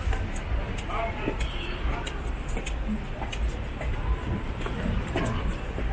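Busy city street ambience: a steady low rumble of road traffic with snatches of passers-by talking and a few sharp clicks.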